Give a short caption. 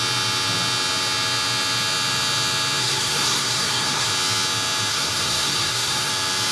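Electric angle grinder with a buffing disc running steadily with a high motor whine as it polishes the chrome piston rod of an excavator hydraulic cylinder.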